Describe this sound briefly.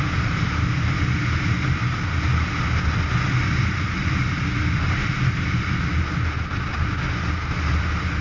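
Motorcycle riding steadily at road speed: constant wind rush over the camera microphone with the engine and tyre drone underneath.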